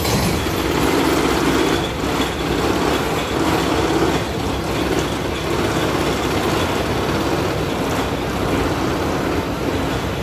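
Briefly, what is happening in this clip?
Tennessee Tornado, an Arrow steel looping roller coaster, with its train running along the track: a steady rolling noise that swells slightly a couple of times.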